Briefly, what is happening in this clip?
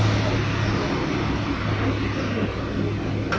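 Steady mechanical hum over background noise.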